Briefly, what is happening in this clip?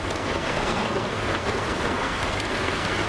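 Heavy rain with wind: a steady, loud rush, with scattered sharp ticks of drops striking close by.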